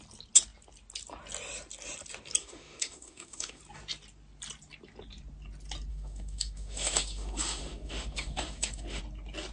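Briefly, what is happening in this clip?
Two people eating rice and fish soup by hand close to the microphone: chewing, with many small mouth clicks.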